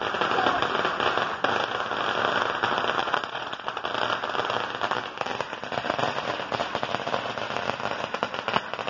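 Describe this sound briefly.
A long firecracker strip going off: a dense, rapid crackle of small bangs that runs on without a break.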